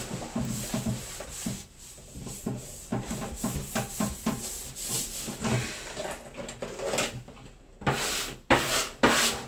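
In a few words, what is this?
sponge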